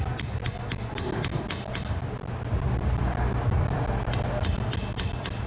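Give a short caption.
Hammer striking a steel chisel set against a seized, over-torqued lug nut to cut it off the wheel stud.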